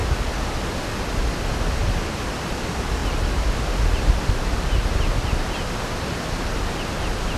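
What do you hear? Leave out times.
Steady outdoor rushing noise.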